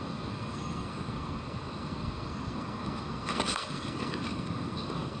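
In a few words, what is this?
softball bat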